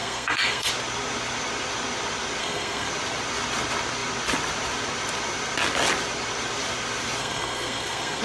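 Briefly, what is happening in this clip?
A few sharp clinks of a metal fork against dishes.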